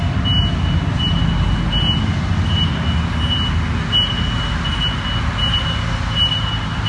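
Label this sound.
reversing alarm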